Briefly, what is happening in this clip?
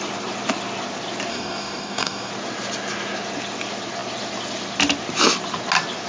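Mostly quiet room tone with a steady low hum, broken by a few faint clicks and taps of fly-tying tools and materials being handled at the vise.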